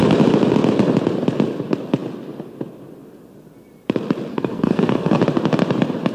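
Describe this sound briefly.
Fireworks crackling and popping in two bursts.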